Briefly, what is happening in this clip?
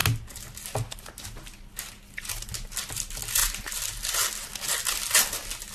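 Crinkling and tearing of a foil trading-card pack wrapper being handled and opened, with cards being shuffled by hand: many short, crackly rustles.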